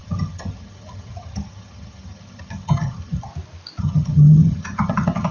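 Computer keyboard typing: irregular keystroke clicks with low thuds, sparse at first and then a quick, busy run of keys through the second half.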